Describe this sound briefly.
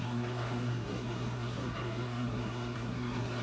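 ProMax garage door opener's motor running with a steady hum as it drives the door closed, starting normally on its newly replaced start capacitor.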